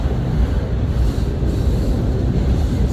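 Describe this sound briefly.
Freight cars of a CN mixed freight train rolling past close by: a steady low rumble with the clatter of wheels on the rails.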